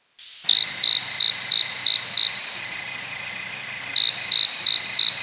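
Cricket chirping: short, evenly spaced chirps, about three a second, in two runs with a pause of about a second and a half between them.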